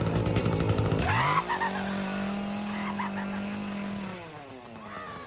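Chainsaw revving: rough and loud at first, then rising to a steady high pitch, and winding down over the last couple of seconds.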